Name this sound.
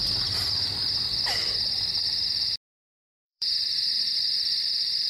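car, crickets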